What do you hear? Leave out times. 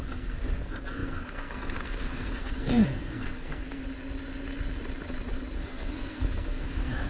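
Mountain bike rolling down a dirt singletrack: wind buffeting the mounted action camera's microphone and knobby tyres on packed dirt, with scattered clicks and rattles from the bike.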